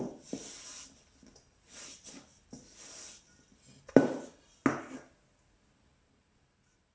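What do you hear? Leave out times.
Ramen noodle dough being kneaded by hand in a stainless steel bowl.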